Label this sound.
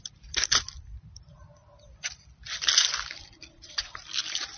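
footsteps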